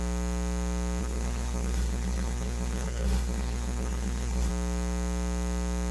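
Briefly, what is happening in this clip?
Steady electrical mains hum: a low buzz with a stack of evenly spaced overtones, under a faint hiss.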